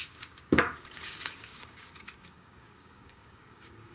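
Masking tape being handled and laid over a cardboard stencil: a sharp tick, then a knock just under half a second in, with a little rustling of tape and card.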